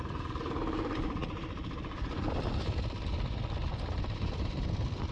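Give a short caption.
Royal Enfield Classic 350's single-cylinder engine idling steadily, with water in it from a river crossing.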